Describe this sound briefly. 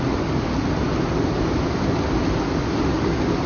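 Waterfall and whitewater rapids rushing: a steady, loud wash of falling and churning water.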